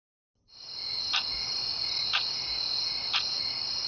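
Crickets chirping in a steady high trill, with a quartz alarm clock ticking once a second over it. The sound fades in after a moment of silence.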